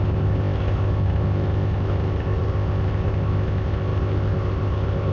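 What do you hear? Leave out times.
Forklift engine running steadily under the operator.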